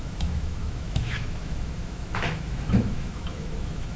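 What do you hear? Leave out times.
Computer mouse clicking, a handful of short sharp clicks spread irregularly, over a low steady background hum.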